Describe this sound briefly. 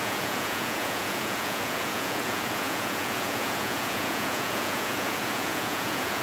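Heavy rain pouring down: a steady, even hiss that stays level throughout.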